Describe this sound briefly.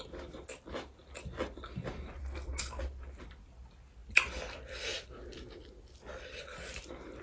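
Close-miked chewing and wet mouth sounds of a person eating rice with gravy by hand: irregular soft smacks and clicks.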